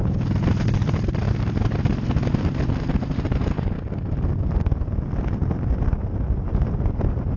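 Heavy wind noise buffeting the microphone over a motorcycle engine running steadily while riding. The wind is stronger in the first half.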